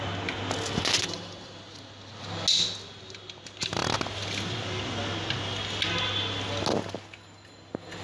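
Sharp clicks and clatters of a screwdriver and a plastic socket plate being handled while wires are freed from the socket's terminals, about five knocks in all, the loudest about two and a half seconds in, over a steady low hum.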